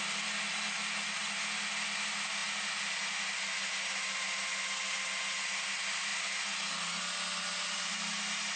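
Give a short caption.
A small power tool spinning a foam polishing pad against painted sheet metal, buffing car polish into black paint with a steady whir and hiss.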